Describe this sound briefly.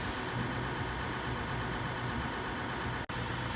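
Steady hum of running production machinery: the strip-feed drive and motors of an optical inspection machine checking a stamped metal strip.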